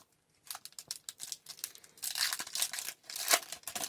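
Hockey card pack wrapper crinkling and tearing as it is opened by hand: a few light rustles and clicks at first, then a dense crinkle about two seconds in, loudest near the end.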